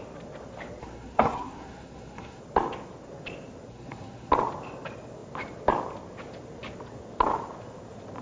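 Tennis ball struck back and forth on racquets in a baseline rally: six sharp hits at a steady pace, about one every second and a half.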